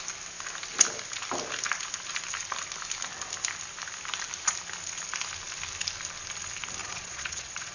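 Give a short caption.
Eggs frying in plenty of hot cooking oil in a frying pan.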